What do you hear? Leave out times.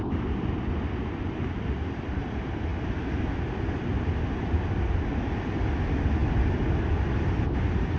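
Heavy surf of a rough sea breaking and washing in, churned up ahead of a typhoon, in a continuous noise that swells and eases. Wind noise buffets the microphone throughout.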